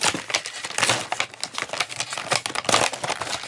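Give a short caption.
Clear plastic blister packaging crinkling and crackling as it is slid out of a cardboard box, with the cardboard rustling.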